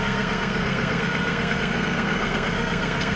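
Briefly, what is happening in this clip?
A John Deere utility tractor's diesel engine idling steadily.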